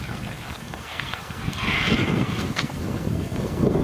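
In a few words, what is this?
cockatoo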